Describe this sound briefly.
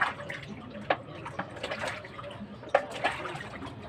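Water sloshing and splashing in a plastic basin as a snakehead fish is scrubbed by hand to wash it clean, in irregular splashes and drips.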